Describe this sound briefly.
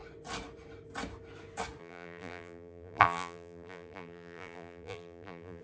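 Chef's knife chopping celery on a wooden cutting board.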